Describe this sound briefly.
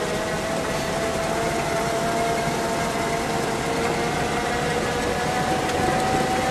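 1975 Jeep CJ5's 258 inline-six and drivetrain running steadily as heard from inside the cab.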